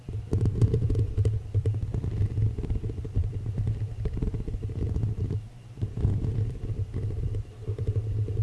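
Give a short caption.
Fingertips scratching directly on a foam-covered microphone, giving a close, muffled, low rumbling crackle that stops briefly a few times as the fingers pause.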